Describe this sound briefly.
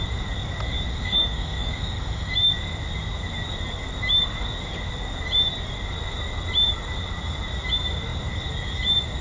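Jamaican treefrogs calling at night.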